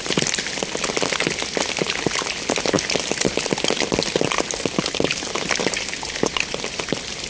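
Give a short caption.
Rain falling: a steady hiss with many separate drops striking in quick, irregular succession.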